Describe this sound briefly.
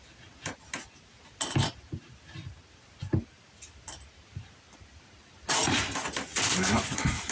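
Wooden strap cutter drawn along the edge of a hide of 6–7 oz holster and strap leather, its blade slicing off a 2½-inch strap.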